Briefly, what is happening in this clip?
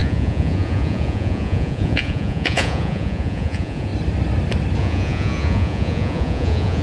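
Inline skate wheels rolling over stone paving tiles in a steady low rumble, with sharp clicks here and there as the skates tap and set down on the pavement.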